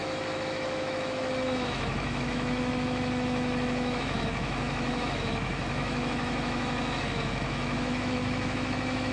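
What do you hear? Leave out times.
JCB Model 4 backhoe loader's diesel engine running steadily while the backhoe digs.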